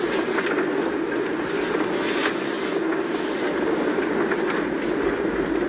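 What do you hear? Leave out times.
Steady rumble of road and running noise heard from inside a moving vehicle's cabin, even in level throughout, with a few faint ticks.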